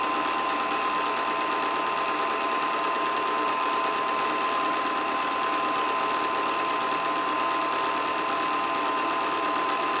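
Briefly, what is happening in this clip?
8mm film projector running: a steady mechanical whir and clatter with a constant whine.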